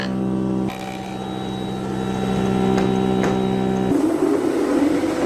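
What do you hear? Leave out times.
Handheld electric power tool running loudly as it works the wood.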